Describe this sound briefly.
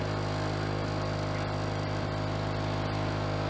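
1973 Lawn-Boy 5239B mower's OMC D-408 two-stroke engine running steadily.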